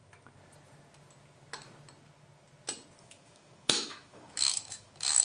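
Ratchet wrench clicking as 12 mm bolts are turned out of the water pump housing on a tractor engine: a few faint clicks at first, then several short, louder runs of ratcheting from about three and a half seconds in.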